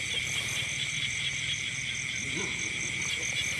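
Night chorus of crickets and other insects in a rice paddy: a steady high trill with fast, evenly pulsed chirping over it, and a low pulsing drone underneath.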